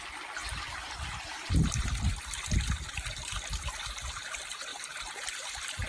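Water trickling steadily into a rock pool, with a few low bumps about one and a half and two and a half seconds in. Near the end it gives way to a faint low hum.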